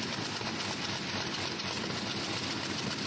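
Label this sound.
aircraft engine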